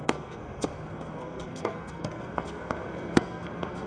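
Tennis rally on a hard court: sharp pops of a racket hitting the ball and the ball bouncing, the loudest about a third of a second in and again just past three seconds, amid lighter taps and shoe scuffs. A low steady hum runs underneath.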